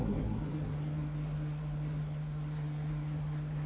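The karaoke backing track's closing chord fading over about a second into a steady held low tone with a few overtones; no singing.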